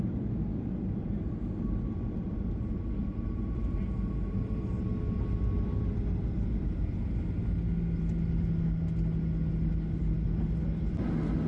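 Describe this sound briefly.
Cabin noise of a Boeing 737-800 on approach: the steady rumble of its CFM56 engines and airflow over the airframe.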